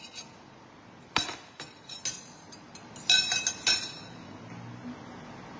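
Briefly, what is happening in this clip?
Dishes and kitchen utensils clinking and clattering.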